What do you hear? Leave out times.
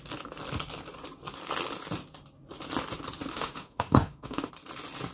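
Grey plastic poly mailer bag crinkling and tearing as it is opened by hand.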